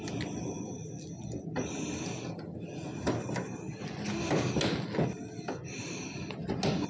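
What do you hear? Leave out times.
Handling noises from a front-load washing machine's plastic control panel as it is moved and wire connectors are fitted to its circuit board: irregular knocks and clicks with some rubbing in between.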